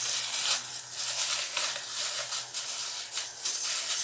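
Plastic wrapping crinkling and rustling irregularly as it is handled and opened around a silicone baby rattle teether.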